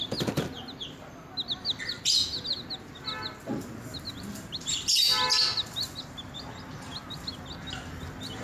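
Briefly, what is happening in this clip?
Baby chicks peeping: strings of short, high chirps throughout.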